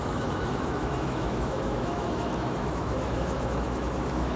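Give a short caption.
Steady low background hum, room tone.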